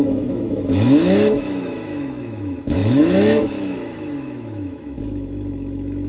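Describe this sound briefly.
Toyota GR Supra MK5's B58 turbocharged inline-six, with an Autowerke high-flow catted downpipe and the stock active exhaust, heard at the tailpipes. It idles steadily just after starting.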